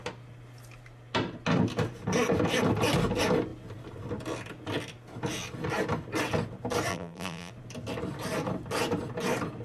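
Hand ratchet with a 13 mm socket clicking as bolts are loosened. About a second in comes a loud run of rapid clicks, then lighter, uneven clicking.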